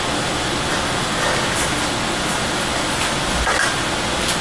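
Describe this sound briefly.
Hands handling a plastic AC adapter and its cable on a tabletop, giving a handful of light clicks and knocks over a faint steady hiss.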